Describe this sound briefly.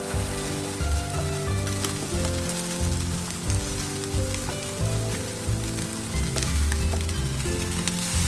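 Tofu and ground-meat hamburger patties sizzling steadily as they fry in a ceramic-coated frying pan.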